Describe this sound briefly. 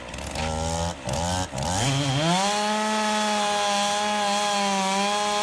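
Two-stroke Stihl chainsaw running at high throttle and cutting through a large post oak log.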